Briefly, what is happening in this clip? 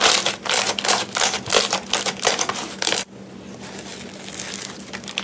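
Hands kneading and pressing clear glitter slime: trapped air bubbles pop in rapid clusters of sharp clicks and crackles.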